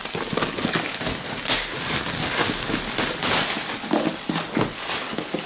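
Plastic shrink-wrap on a MacBook Pro box crinkling and crackling as it is pulled off by hand, with a few sharper crackles along the way.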